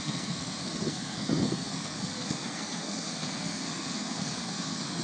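Water gushing steadily out of an irrigation main-line drain as the pressurised line empties.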